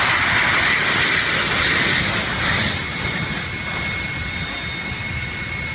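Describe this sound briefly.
Jet engines of a Boeing 737 airliner running with a steady high whine.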